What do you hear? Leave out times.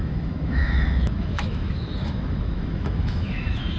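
Birds calling over steady outdoor background noise, with a few sharp clicks as a cable is plugged into a motorcycle's USB port and its ignition key and handlebar switch are worked.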